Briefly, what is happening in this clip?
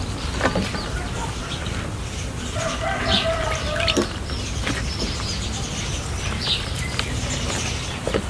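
Water splashing and dripping as vegetables are rinsed by hand in a steel bowl and lifted out dripping, in a run of short irregular splashes. A bird or hen calls now and then in the background.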